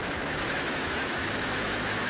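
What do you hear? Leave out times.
Honda Fireblade inline-four with a Yoshimura aftermarket exhaust, running steadily at speed inside a road tunnel, loud and without pauses or sharp revs.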